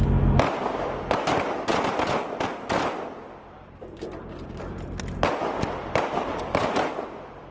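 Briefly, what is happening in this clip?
Pistol fire on a firing line: strings of sharp shots, several close together, in four or five groups with short pauses between them.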